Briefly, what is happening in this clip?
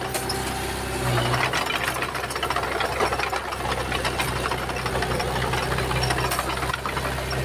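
Komatsu bulldozer's diesel engine running steadily under load, with frequent clanks and rattles.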